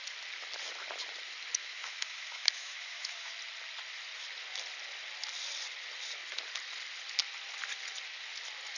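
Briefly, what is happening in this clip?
Shallow creek water running as a steady hiss, with many sharp clicks and knocks of gravel and rocks being shoveled from the creek bed and handled.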